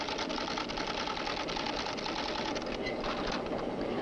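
IBM 1440 console typewriter automatically typing out the computer's reply to an inventory inquiry: a fast, even clatter of type strikes.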